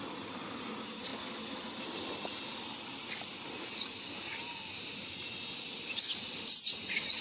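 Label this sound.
baby monkey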